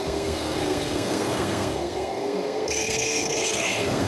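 Pressure washer running, its jet of water hissing against the metal and mesh screen of a combine harvester's threshing section over a steady machine hum. About three seconds in, the hiss turns louder and sharper for about a second.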